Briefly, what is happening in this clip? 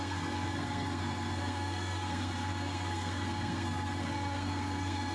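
Ganesh CNC lathe running a part cycle.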